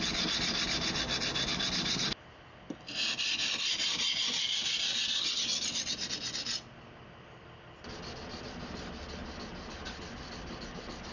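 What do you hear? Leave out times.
Japanese chef knife blade being sharpened on wet whetstones: quick, evenly repeated strokes of steel scraping across stone. The strokes come in three stretches with short breaks between them, each on a different stone, and the last stretch is quieter.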